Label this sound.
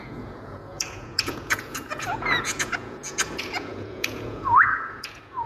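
parakeet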